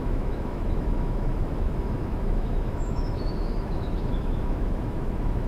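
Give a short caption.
Jet airliner engines at taxi power, heard from a distance as a steady low rumble with a faint steady whine.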